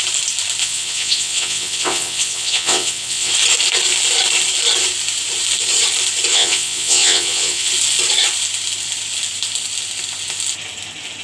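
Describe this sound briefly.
Sliced onions frying in hot mustard oil in a metal karai.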